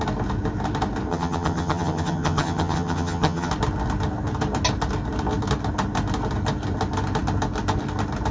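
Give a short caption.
Water at a rolling boil in a steel pot, a steady bubbling and rattling, with a faint steady hum underneath.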